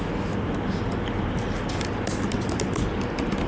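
Computer keyboard being typed on: quiet at first, then a handful of separate, sharp key clicks from about halfway through.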